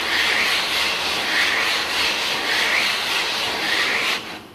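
A GX200 Honda-clone cylinder head's aluminium face being rubbed by hand on wet-and-dry sandpaper, a rasping hiss that swells and fades with each circular stroke. It is the final hand-lapping of the head face flat and smooth toward a mirror finish. The rasp stops briefly near the end and then resumes.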